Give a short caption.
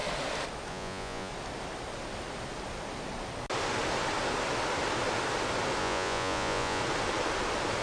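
Fast river rapids rushing over rocks in a steady rush of white water.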